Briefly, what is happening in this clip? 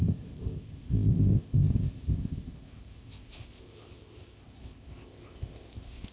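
Hoofbeats of a black quarter pony cantering under a rider on soft sand arena footing.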